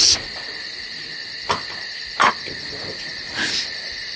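Crickets chirping steadily, with two light knocks under a second apart near the middle.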